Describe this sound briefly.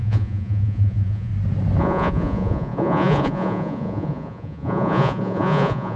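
Mercedes-AMG SLS 6.3-litre naturally aspirated V8, breathing through a sport exhaust with the rear silencer section removed, revved over and over in quick blips, its pitch shooting up and falling back. There are a few longer, slower pulls and short spells of steady idle between them.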